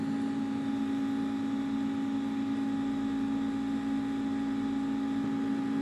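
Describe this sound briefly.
Steady electrical hum from repair-bench equipment.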